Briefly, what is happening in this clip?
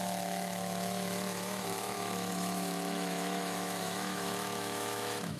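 Tractor engines running steadily at idle to mid speed.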